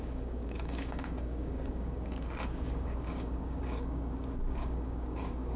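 A crisp bite into a slice of raw green Marconi pepper about half a second in, followed by crunchy chewing as a string of fainter, irregular crunches. A steady low hum runs underneath.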